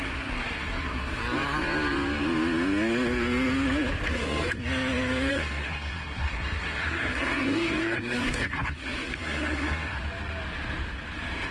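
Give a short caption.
1985 Honda CR250R single-cylinder two-stroke engine being ridden hard round a motocross track, its pitch sweeping up and dropping back again and again as the rider works the throttle and gears. A few sharp knocks come through along the way.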